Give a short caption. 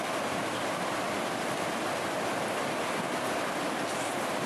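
A rocky stream rushing steadily over stones, an even, unbroken water noise.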